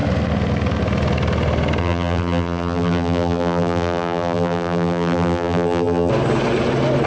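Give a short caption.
Helicopter circling overhead.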